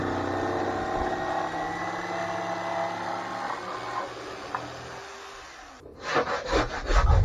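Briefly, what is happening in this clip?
A jigsaw runs steadily through a sheet of plywood.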